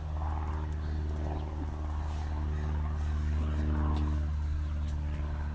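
A motor vehicle's engine running nearby: a steady low hum that swells to its loudest about four seconds in and then eases off, with a few faint short higher sounds over it.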